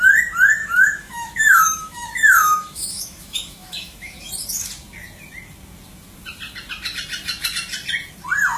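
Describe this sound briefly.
Caged laughingthrush (poksay) singing.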